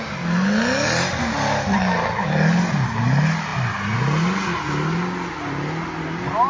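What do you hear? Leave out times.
Drift car's engine revving up and down over and over through the drift, with its tyres squealing and skidding on the asphalt.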